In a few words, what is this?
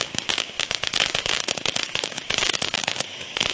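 firework fountain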